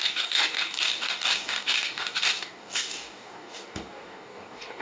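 Hand-twisted salt grinder grinding salt crystals: rapid clicking that stops about three seconds in, followed by a soft thump.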